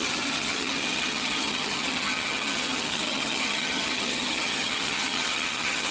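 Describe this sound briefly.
Viomi V2 Pro robot vacuum running: a steady, even whir with a faint high tone over it.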